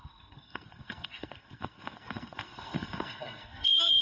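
Kabaddi players' feet pounding and scuffling on a dirt court in quick, growing knocks as a raid turns into a tackle, then a sharp blast of a referee's whistle near the end.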